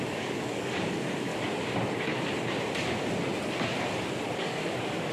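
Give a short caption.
Electric bumper cars running across the arena floor: a steady, loud rolling rattle with no break.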